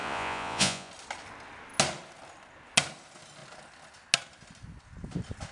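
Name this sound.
hammer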